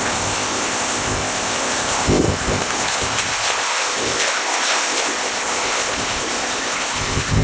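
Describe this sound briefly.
Shallow river water rushing and churning steadily over a weir, crowded with salmon swimming upstream.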